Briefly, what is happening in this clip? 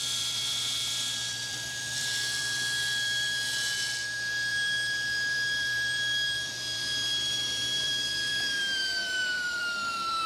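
SawStop table saw running with a steady whine and a low motor hum.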